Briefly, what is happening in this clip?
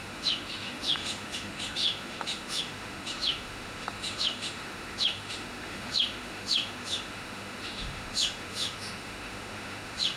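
House sparrows chirping.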